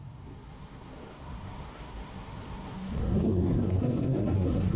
The sound of a distant thunderstorm. Please write in the comments where you used this sound. Thanks!
electricity, rain, storm, Thunder, thunderstorm, field-recording, weather, lightning, sparks, nature, phenomena, clouds, rumble, noise